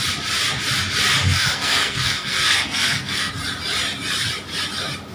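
Whiteboard duster wiping marker off a whiteboard: quick back-and-forth scrubbing strokes, about four a second, that stop shortly before the end.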